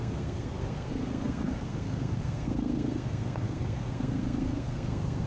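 Bombay cat purring close to the microphone, the purr swelling about every second and a half with each breath, with a couple of brief clicks near the start.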